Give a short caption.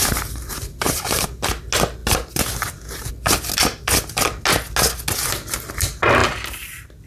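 A deck of tarot cards being shuffled by hand: a quick, irregular run of crisp slaps and flicks of card stock.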